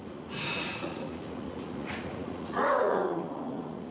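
A performer's voice imitating a lawn mower that won't start: a rasping burst about half a second in, then a loud sputter that falls in pitch around three seconds in.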